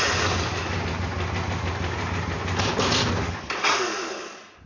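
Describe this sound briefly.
2007 Victory Kingpin's V-twin engine with a modified factory exhaust.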